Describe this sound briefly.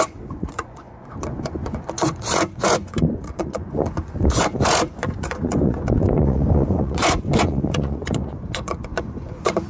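Screws being driven into an HVAC condenser fan motor mount: irregular metallic clicks, clanks and rattles from the screwdriver and sheet-metal parts.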